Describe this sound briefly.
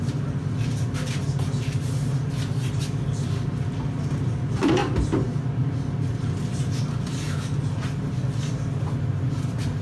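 Steady low hum with faint scattered ticks and crackles from the hot candy syrup bubbling in the pot.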